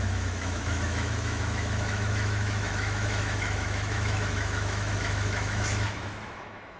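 Ferrari 458 Speciale's V8 idling steadily through an Fi valvetronic aftermarket exhaust, a deep even hum, with the sound dying away near the end.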